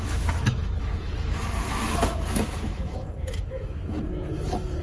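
A wreath of wooden toothpicks being handled and slid across a wooden board: light rustling with a few sharp clicks, dying down after about three seconds, over a low steady hum.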